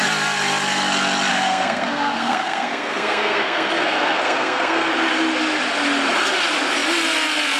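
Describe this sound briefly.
Ferrari 512 BB LM racing engine, a 4.9-litre flat-12, at race pace. Its pitch climbs through the gears and drops on lifts and downshifts as the car passes.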